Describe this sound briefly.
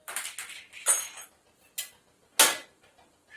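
Scattered metal clanks and knocks as clutch plate parts are handled.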